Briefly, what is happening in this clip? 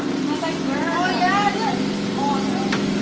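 Treadmill running with a steady motor hum, with voices over it.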